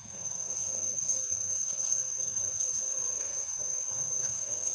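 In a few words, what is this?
water splash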